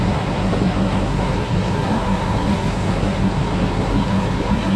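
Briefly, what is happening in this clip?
Steady fan-like mechanical hum of room background noise.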